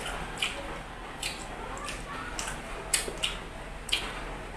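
Close eating sounds: a person chewing a mouthful of rice and eggplant omelette, with soft wet smacks and clicks coming irregularly about once or twice a second.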